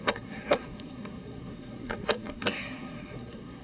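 Sharp metal clicks as a bronze propeller blade and its pivot pin are worked into the folding propeller's hub: four clicks in two pairs, over a steady low hum.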